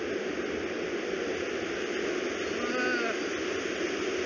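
Steady rushing of a fast, rocky river running over rapids.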